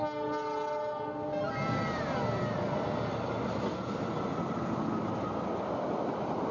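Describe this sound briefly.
Level-crossing warning bell alternating between two tones.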